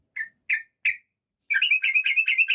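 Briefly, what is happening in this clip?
Yellow-vented bulbul (trucuk) singing.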